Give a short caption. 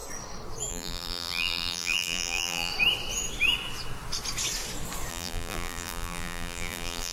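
Wild birds singing and calling throughout in repeated short chirping phrases, with a few sharp knocks in between.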